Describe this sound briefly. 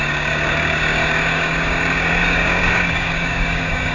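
Mondial SMX enduro motorcycle engine running at moderate road speed, holding a fairly steady pitch.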